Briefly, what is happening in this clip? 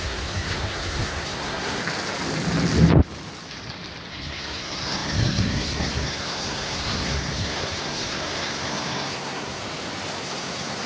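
Heavy rain pouring steadily onto a street.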